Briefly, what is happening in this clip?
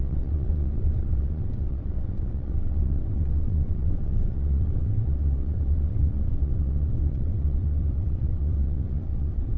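Steady low rumble of a car driving slowly, engine and road noise heard from inside or close by.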